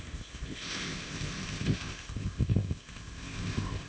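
Small kids' four-wheeler (ATV) engine running as it is ridden across a lawn, heard faintly, with irregular low thumps and rumbles that are louder than the engine.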